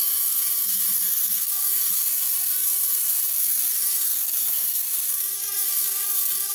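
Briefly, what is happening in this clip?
Handheld angle grinder with an abrasive disc running continuously while grinding rust off a steel wrench, a steady motor whine whose pitch dips slightly now and then as the disc is pressed into the metal.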